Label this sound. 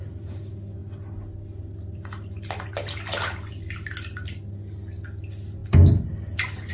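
bathwater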